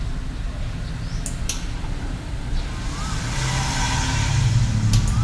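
Low, steady background rumble with a couple of sharp clicks and a few faint short chirps.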